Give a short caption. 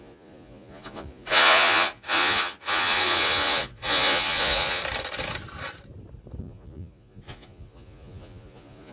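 Construction tool work on wooden formwork.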